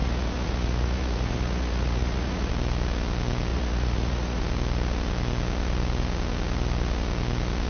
VHS VCR hum crunchy
VHS Hum made in audacity when playing around with frequencies
vhs, vcr, tape, 80s